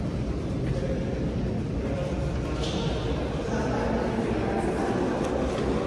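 Ambience of a large gallery hall: a low steady rumble with faint, indistinct voices in the background.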